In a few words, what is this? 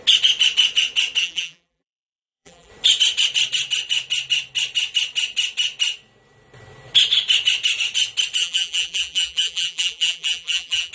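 kingfisher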